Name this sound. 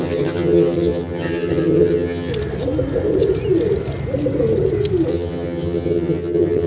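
pigeon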